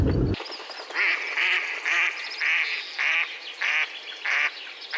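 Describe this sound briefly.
Mallard ducks quacking in long series.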